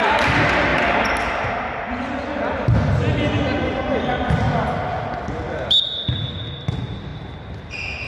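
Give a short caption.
Indoor futsal play in a sports hall: the ball kicked with several sharp thumps, short high shoe squeaks on the court floor, and players shouting to each other, echoing in the hall.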